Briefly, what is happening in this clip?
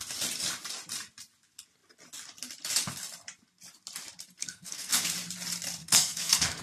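Christmas wrapping paper being torn off a large cardboard gift box by hand, in a series of quick rips and rustles with short pauses between.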